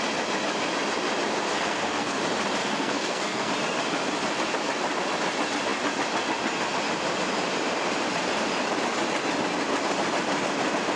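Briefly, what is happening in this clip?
Open-top coal hoppers and covered hopper cars of a CSX freight train rolling past: steady, loud rolling noise of steel wheels on rail.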